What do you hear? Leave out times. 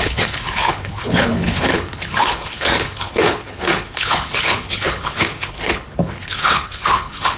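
Ice being bitten and chewed close to the microphone.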